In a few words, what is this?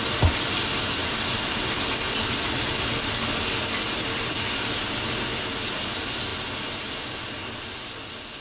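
running water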